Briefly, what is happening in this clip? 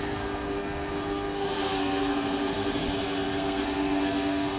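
The high-speed spindle of a CNC wood lathe's carving head running steadily with a high whine as it cuts grooves into a turned wooden spindle.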